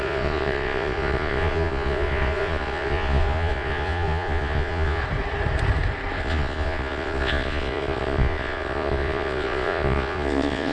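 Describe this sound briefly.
Wind buffeting an action camera's microphone while riding, a heavy low rumble, under a steady droning hum with overtones.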